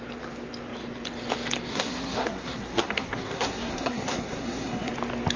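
A fork clicking and scraping irregularly against a stainless steel bowl of cooked onions, with chewing, over a steady low hum.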